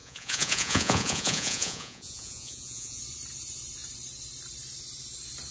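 A wet cocker spaniel shaking himself off, his coat and long ears flapping rapidly for under two seconds, about half a second in. After it, a steady low hiss.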